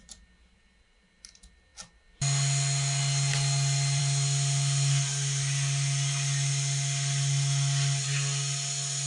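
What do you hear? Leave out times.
A few light clicks.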